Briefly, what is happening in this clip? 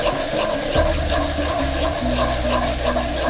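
Ground spice paste frying in hot oil in a wok: a steady, dense sizzle full of small crackles as it is stirred with a spatula.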